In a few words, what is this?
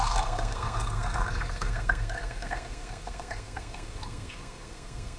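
liquid pouring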